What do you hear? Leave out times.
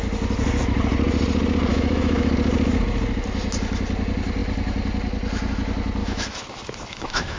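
Yamaha Ténéré 700's parallel-twin engine running as the motorcycle is ridden on a rough sandy dirt road, its pitch rising and falling with throttle and gear changes.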